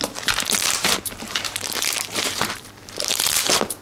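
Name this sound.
slime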